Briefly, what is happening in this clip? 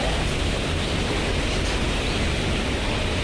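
Steady outdoor garden ambience: a low rumble and hiss.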